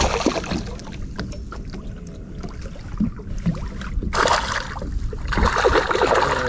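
Hooked smallmouth bass thrashing and splashing at the water's surface beside the boat, in bursts near the start, about four and a half seconds in, and loudest from about five and a half to seven seconds, over a steady low rumble.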